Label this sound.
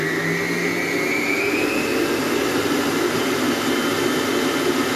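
stand mixer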